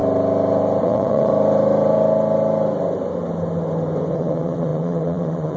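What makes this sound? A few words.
car engine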